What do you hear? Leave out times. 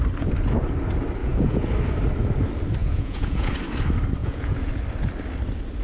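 Wind buffeting the microphone of a handlebar camera on a mountain bike descending a dirt flow trail, over the rumble of tyres rolling on hardpacked dirt. Scattered short rattles and clicks from the bike come through.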